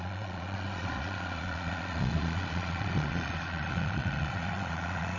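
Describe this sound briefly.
John Deere 3350 diesel tractor engine running steadily while pulling a disc harrow through tilled soil.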